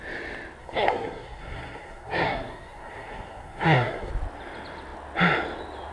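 A person breathing hard from exertion, four heavy breaths about a second and a half apart, each with a slight grunt at the start.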